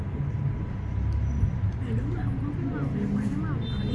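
A steady low rumble of background noise, with faint voices talking quietly in the second half.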